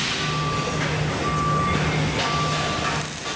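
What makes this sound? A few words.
reversing alarm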